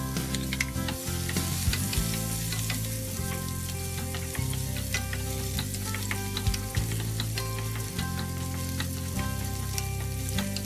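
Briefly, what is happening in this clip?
Chopped garlic and spring onion sizzling in hot oil in a nonstick frying pan, stirred with a wooden spatula, with small clicks and scrapes of the spatula against the pan throughout.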